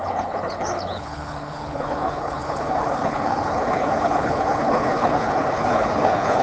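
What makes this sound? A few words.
train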